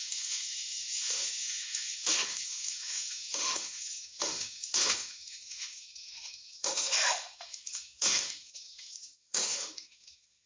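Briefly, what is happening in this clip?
Spatula stirring and tossing fried potato, anchovies and onion in a non-stick wok.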